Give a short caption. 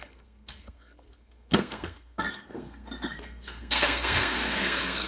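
Kitchen handling noises: a cupboard and a ceramic bowl knocking and clinking, with a run of separate clatters and thunks.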